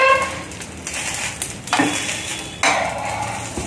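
Patishapta crepe frying with a faint sizzle on a hot nonstick pan, while a metal spoon scrapes and taps against the pan. Sharp clinks come about two seconds in and again just before three seconds.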